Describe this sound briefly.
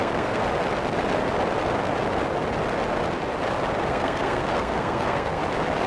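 Wind buffeting the microphone on a moving motorboat, with the rush of water and engine noise underneath.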